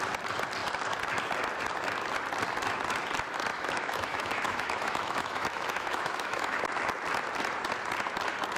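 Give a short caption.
Congregation applauding: a dense, steady patter of many people's hand-clapping that holds loud and even throughout.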